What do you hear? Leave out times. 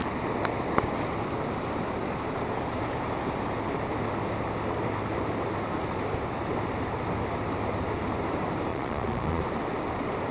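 Shallow stream rushing over stones, with an SUV wading up the streambed.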